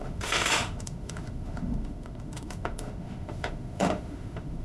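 Small clicks and taps of phone parts being handled as the Galaxy S25's motherboard is lifted out of its frame, with a brief scraping rustle about half a second in and a sharper click about four seconds in.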